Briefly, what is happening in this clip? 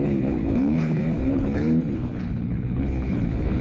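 Motocross bike engine heard from on board, revving up and dropping back again and again as the rider accelerates, shifts and backs off around a dirt track.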